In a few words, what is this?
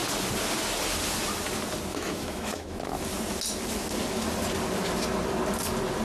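elevator door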